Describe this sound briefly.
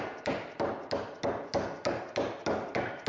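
Dead blow hammer striking the flange of a sheet-metal rib clamped between wooden form blocks in a vise.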